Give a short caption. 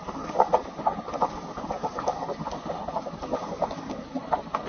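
Beef bone broth boiling hard in an open stainless steel stockpot: dense, irregular bubbling and popping.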